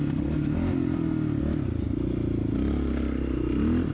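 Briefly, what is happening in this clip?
Yamaha Raptor 660 sport quad's single-cylinder four-stroke engine running under way, its revs rising and falling again and again with the throttle.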